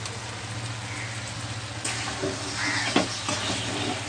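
Chopped vegetables and ground spices frying in a black pan, sizzling while a steel spatula stirs and scrapes them against the pan. The sizzle gets louder about one and a half seconds in as the masala is mixed through.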